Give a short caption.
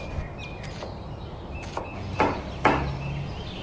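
Chef's knife chopping onion and green pepper on a plastic cutting board: sharp knocks of the blade on the board.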